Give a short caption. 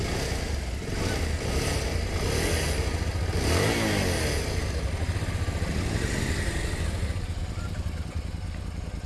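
Motorcycle engine running on the move, with a loud steady rumble of wind on the microphone.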